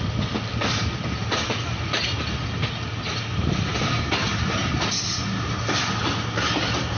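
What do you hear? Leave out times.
Passenger train heard from aboard a carriage while under way: a steady low rumble of the running gear.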